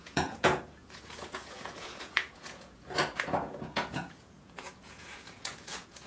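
Packaging being unwrapped by hand: irregular rustling and crinkling with a few sharper crackles and rattles.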